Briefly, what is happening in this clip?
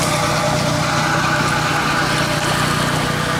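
A steady low engine hum.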